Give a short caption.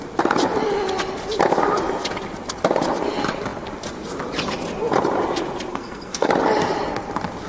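Tennis rally.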